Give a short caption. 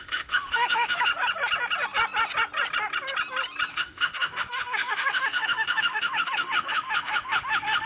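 Green junglefowl calls used as a hunting lure: a dense, rapid train of overlapping calls that keeps going without a break.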